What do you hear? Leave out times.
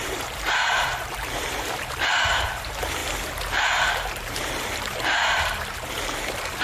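A woman breathing rhythmically through a breathwork exercise, in through the nose and out through the mouth.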